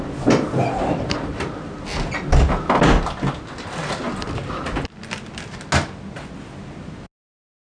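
An interior door being opened, with a string of sharp knocks and clicks, the loudest about three seconds in, and the sound cuts off suddenly about seven seconds in.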